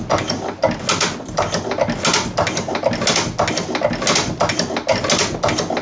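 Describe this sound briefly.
1920s Drummond Mk2 hand shaper worked by its hand lever, the ram and cutting tool stroking back and forth over a steel block.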